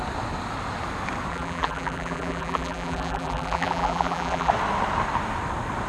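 Steady rumble and wind hiss from a bicycle-mounted action camera while riding over pavement, with a brighter hiss swelling briefly about three seconds in.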